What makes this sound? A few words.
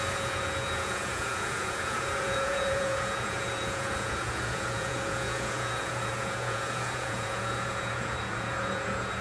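paint sprayer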